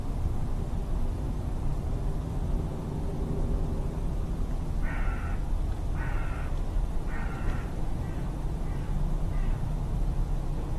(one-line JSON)
{"title": "Dorridge, West Midlands, UK - Garden 9", "date": "2013-08-13 11:00:00", "description": "3 minute recording of my back garden recorded on a Yamaha Pocketrak", "latitude": "52.38", "longitude": "-1.76", "altitude": "129", "timezone": "Europe/London"}